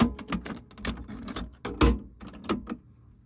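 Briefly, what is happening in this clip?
Plastic clicks and clatter of a cassette being ejected and lifted out of the tape well of a TEAC W-350 cassette deck.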